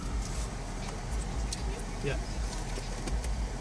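Car engine idling while stopped, heard from inside the cabin as a steady low rumble, with a few light clicks.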